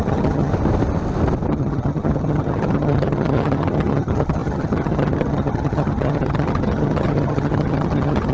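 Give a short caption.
Kawasaki KLR650's single-cylinder engine running while the motorcycle rides a dirt road, with heavy wind rush on the bike-mounted microphone.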